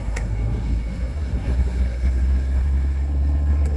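Car on the move: a low, steady rumble of engine and road noise that grows louder about halfway through, with a light click near the start.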